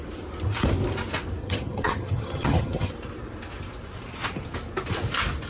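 RV refrigerator doors being shut one after the other: two solid thumps a little under two seconds apart, with lighter knocks and clicks a few seconds later.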